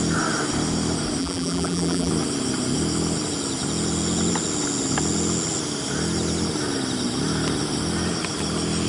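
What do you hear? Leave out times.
A steady chorus of crickets and other insects trilling, high-pitched.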